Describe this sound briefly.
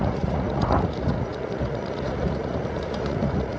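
Wind rushing over the microphone of a camera on a moving bicycle.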